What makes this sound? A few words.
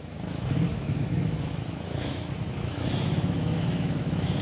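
engine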